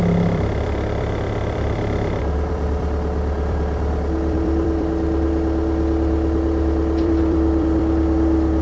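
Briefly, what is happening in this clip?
Engine running steadily at a constant speed.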